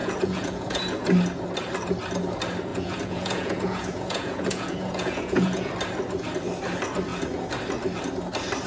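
Brother computerized sewing machine stitching bias tape onto fabric at a steady pace: a constant motor hum under rapid needle ticking, with two slightly louder knocks, about a second in and about five seconds in.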